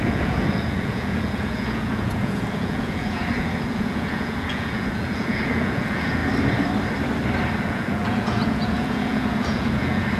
Tidy View Dairy Farm, Freedom, WI, USA - Windstorm at the largest dairy farm in Wisconsin
Over 8000 cows live inside the sheds here at the Tidy View Dairy farm, the largest of many industrial milk factories in Wisconsin, a state rich in protein. Windstorm rattled cages, ventilation turbines... upset the herd, startled birds... The stench of all that manure and fermenting silage is powerful enough miles away. Imagine what the cows inside these sheds have to put up with night and day. This is NOT a free range farm.